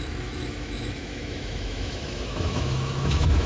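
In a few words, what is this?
engine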